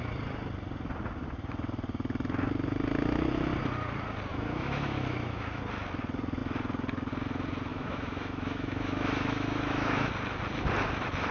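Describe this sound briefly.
Off-road motorcycle engine running hard along a rough dirt trail, revs rising and falling as the rider works the throttle, with a few sharp knocks from the bumpy track.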